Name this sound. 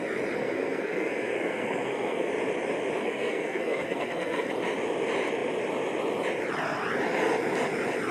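gas torch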